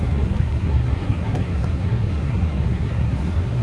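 Steady low rumble of an Airbus A321neo flight deck's background noise, with a faint light tap about a second in as a smartphone is set down on the plastic tray table.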